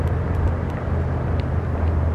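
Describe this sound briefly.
Chevrolet Silverado 3500HD pickup engine idling steadily, a low even hum, with a few faint clicks over it.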